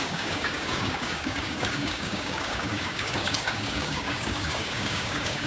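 A pen of pigs feeding on chopped green vegetables, chewing and rooting on a wet concrete floor: a steady crackle of many small overlapping clicks.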